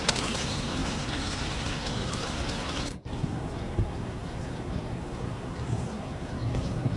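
A steady rustling hiss of leaves stirring and falling in the forest. It breaks off sharply about three seconds in and gives way to a quieter hiss with scattered light crackles of dry fallen leaves as cats walk over them.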